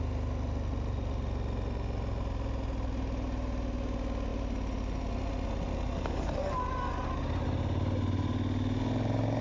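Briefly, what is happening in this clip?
KTM 1290 Super Adventure motorcycle engine heard from the saddle while riding. The engine pulls and rises in pitch.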